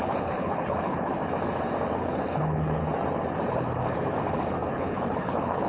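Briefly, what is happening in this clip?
Small belt-driven air compressor running steadily, its pump turned by a 1.5-horsepower motor, while air is drawn through a paint spray gun.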